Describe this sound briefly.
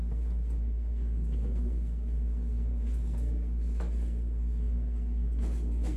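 A steady low machine hum.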